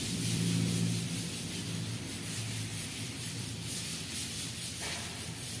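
Hand sanding of a painted counter top: a gloved hand rubbing back and forth in repeated strokes, giving a gritty scratching hiss.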